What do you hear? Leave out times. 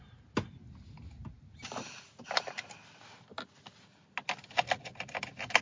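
Hard plastic clicking and rattling in bursts as the lens-and-reflector plate is worked off the front of an LED PAR can.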